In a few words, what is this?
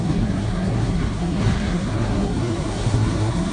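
race car engine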